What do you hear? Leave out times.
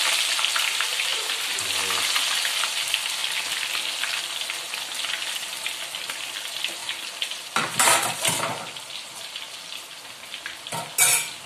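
Raw breadfruit slices hit hot oil in a wok and start a sudden loud deep-frying sizzle, which slowly dies down as the slices fry.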